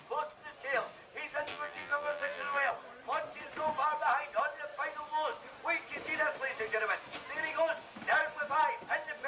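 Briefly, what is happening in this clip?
Continuous, fast speech: the sheep-shearing commentator calling the race without a pause.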